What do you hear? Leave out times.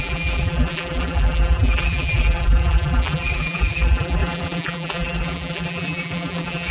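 Outdoor ambience: wind rumbling on the microphone, with faint, short high chirps and a dozen or so sharp clicks at irregular intervals.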